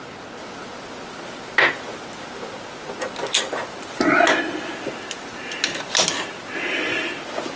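Small steel parts and hand tools handled at a stopped lathe: a sharp metallic clink about one and a half seconds in, then several lighter clicks and a couple of short scraping rubs as a turned adapter gripped in leather-padded locking pliers is screwed into a magnetic base.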